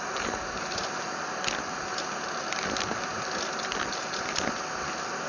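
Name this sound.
coins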